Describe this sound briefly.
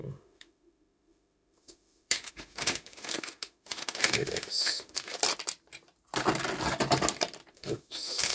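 Small clear plastic zip bags being handled, crinkling in long stretches of rustle with a few light clicks.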